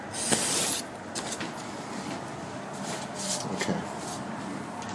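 Rubbing and rustling from a handheld phone being moved, with a short hiss about half a second in and scattered light clicks after it.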